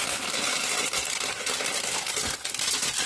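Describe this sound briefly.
Thin decoupage paper rustling and crinkling as it is handled and cut with scissors: an uneven run of crackles and small snips.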